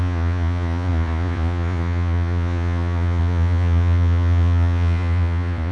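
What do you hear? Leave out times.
Rita/Windy industrial exhaust fan running behind a louvered vent.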